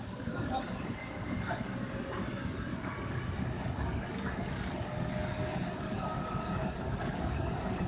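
KORAIL Line 3 electric subway train running, with a motor whine that rises slowly in pitch as it gathers speed and a few clicks from the wheels over the track.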